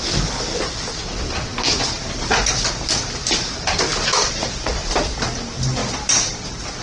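Classroom room noise: scattered short clicks and knocks at irregular times, with two sharper ones about three and a half and five and a half seconds in.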